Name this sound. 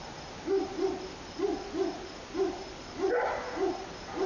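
dog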